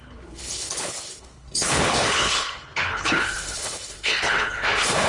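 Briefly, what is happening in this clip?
Steel lifting chains hanging from a loaded barbell rattling and clinking through six deadlift reps.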